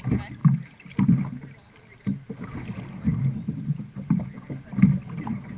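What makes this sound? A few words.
water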